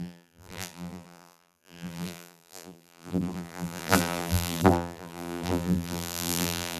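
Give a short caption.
Irregular knocks, scrapes and crunches of someone moving through a trashed room: footsteps on debris and a wooden door being handled.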